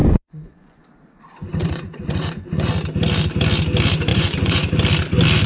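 Simson moped's two-stroke single-cylinder engine being kick-started and catching, then running with a sharp, uneven pulse about four times a second. A moment of riding noise with wind on the microphone is cut off just before.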